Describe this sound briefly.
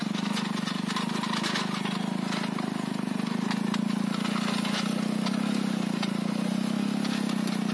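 Small walk-behind tiller engine running steadily under load while its ridger attachment cuts a furrow through soil.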